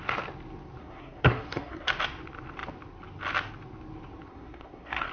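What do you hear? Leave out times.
YuXin Little Magic 6x6 speed cube being turned by hand: irregular short plastic clicks and scrapes as its freshly tightened layers turn.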